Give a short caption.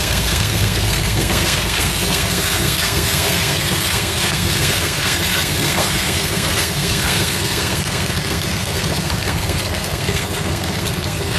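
Fried rice sizzling in a frying pan as it is stirred and turned with spatulas, with a steady frying hiss. A few sharp knocks of a spatula against the pan.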